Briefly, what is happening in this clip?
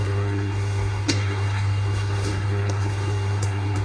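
Steady low hum with faint tones over it, and scattered soft clicks as chicken is mixed into its yogurt-and-spice marinade.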